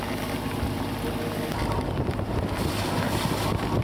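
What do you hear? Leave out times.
A sailing boat's inboard engine running steadily while under way.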